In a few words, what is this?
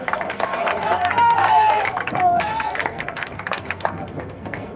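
voices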